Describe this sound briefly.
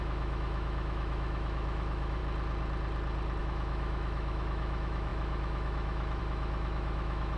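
New Holland L781 skid steer's Deutz F3L912 air-cooled three-cylinder diesel running after a cold start.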